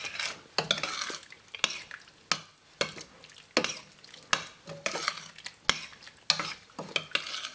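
A utensil stirring a pot of curry just after stock has gone in, knocking and scraping against the pot with irregular sharp clicks a few times a second, over a light sizzle from the pan.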